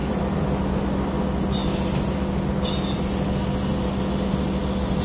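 Window-type air conditioner's compressor running on a test after a leak at its welded joint was repaired: a steady electric hum.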